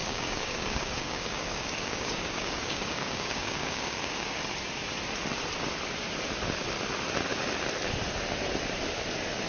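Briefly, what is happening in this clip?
Heavy tropical rain pouring steadily onto roofs and a paved street, with water running off the roof edges.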